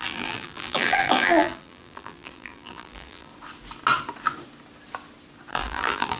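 Two short coughs in the first two seconds, then scattered light clicks and crinkles of a small cardboard toy juice carton being folded into shape by hand.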